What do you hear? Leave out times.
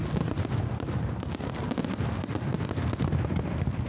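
Fireworks display: aerial shells bursting overhead in a rapid, unbroken barrage of bangs and booms over a continuous low rumble.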